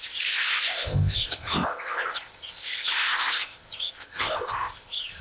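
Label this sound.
water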